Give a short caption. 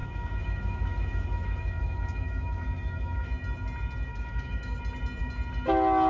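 Union Pacific diesel freight locomotive's air horn sounding the grade-crossing signal: two long blasts, a short one, and a final long one. Under it runs the low rumble of the approaching locomotives and train.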